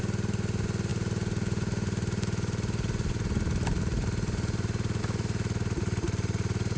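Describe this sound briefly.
1975 Case 224 garden tractor engine running steadily, driving a homemade hydraulic log splitter.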